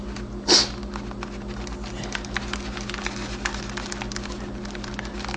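Two-part epoxy being stirred with a small piece of plastic in a clear plastic tray: a run of light, irregular clicks and taps over a steady low hum, with a short hiss about a second in.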